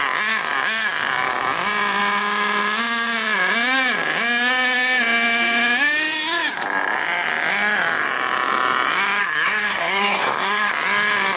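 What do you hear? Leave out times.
HPI Savage nitro RC monster truck's small 3.5 cc glow engine revving up and down over and over as the throttle is blipped, its pitch climbing and falling in quick arcs with some longer stretches held high at full throttle. The engine is tuned slightly rich on the high-speed needle.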